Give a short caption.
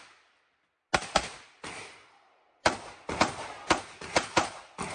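Pistol firing rapid pairs and strings of shots, roughly two dozen in all, each with a short echo.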